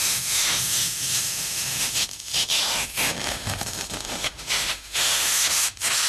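Clear protective plastic film being peeled off the plastic panel of a Dyson 360 Heurist robot vacuum's charging station: a crackly, rasping hiss that runs in long pulls broken by short pauses.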